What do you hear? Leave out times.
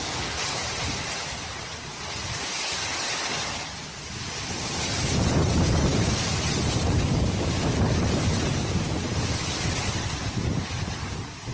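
Typhoon wind and heavy driving rain: strong gusts buffet the microphone with a deep rumble over a steady hiss of rain.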